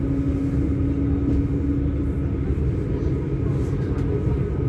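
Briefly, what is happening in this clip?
Regional train running at speed, heard from inside the passenger cabin: a steady low rumble from the wheels and running gear, with a faint steady hum from the drive and occasional light clicks.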